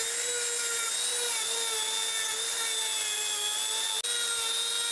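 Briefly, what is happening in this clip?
Sandpaper rubbing back and forth in rapid strokes on the bare metal body of a McLaren P1 scale model.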